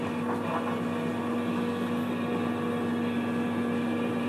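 John Deere heavy machine's diesel engine running steadily under work, an even drone.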